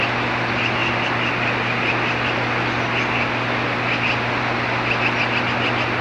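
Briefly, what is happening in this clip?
Juvenile osprey calling in several short bursts of rapid, high chirps. The calls sound over the steady noise of a freight train passing.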